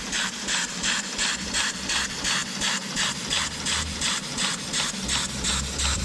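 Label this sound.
steam engine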